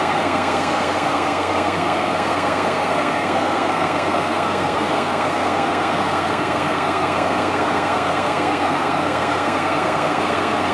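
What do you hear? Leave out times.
KiHa 47 diesel railcar's engine idling steadily while the train stands at the platform.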